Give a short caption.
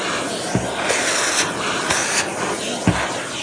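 Central vacuum running, its hose nozzle sucking along a carpet edge, with the rush of air shifting in pitch as the nozzle moves.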